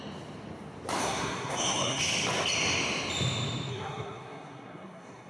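A badminton rally: sharp racket strikes on the shuttlecock and short high squeaks of shoes on the wooden court, bunched together between about one and three and a half seconds in, each with a little hall echo, then quieter as play stops.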